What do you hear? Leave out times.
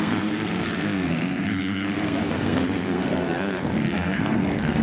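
MX2 motocross bikes racing on a dirt track, engines revving up and dropping back again and again as the riders go through the jumps and turns. Several engines overlap, their pitch rising and falling.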